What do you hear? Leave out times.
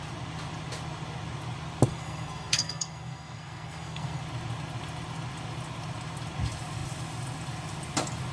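A steady low machine hum, with a few sharp clinks of a dish and utensils against a wok.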